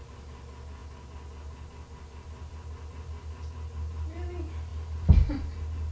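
A kitten gives a single faint, short mew about four seconds in, over a steady low hum. A sharp thump follows about a second later, with a couple of softer knocks after it.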